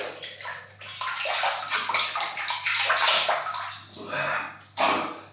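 Water splashing at a wash basin as a face is wetted with cupped hands before shaving, coming in uneven surges.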